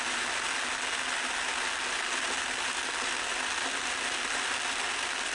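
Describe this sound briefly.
Coarse sand grains raining steadily onto a heap of sand, making an even, unbroken patter.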